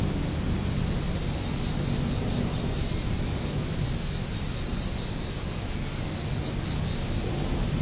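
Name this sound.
insect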